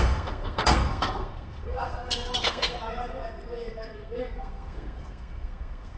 St.Joseph church, Esch-sur-Alzette, Luxemburg - construction work
construction work opposite of St.Joseph church, Esch-sur-Alzette
(Sony PCM D50, Primo EM272)